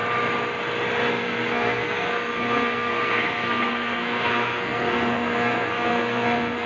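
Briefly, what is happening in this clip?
Sabroe ammonia refrigeration compressor running steadily under load in a plant room: a loud, even machine noise with a steady hum and a thin whine held over it.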